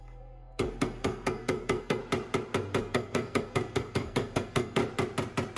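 Hammer blows, struck rapidly and steadily at about five a second, starting about half a second in.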